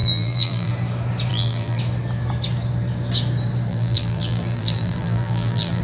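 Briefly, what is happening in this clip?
Small birds chirping in many short, high calls, some sliding downward, over a steady low hum.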